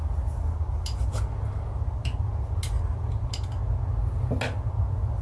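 Light metallic clicks and taps of a Marlin 795 .22 rifle's parts being handled as the action is lifted out of its stock and set on a rubber bench mat: about six sharp clicks, the loudest a little past the middle, over a steady low hum.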